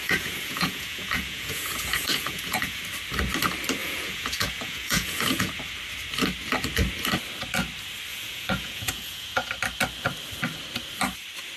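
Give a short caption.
Titanium multitool's small wrench clicking and clinking against steel bolt heads as it is fitted over and turned.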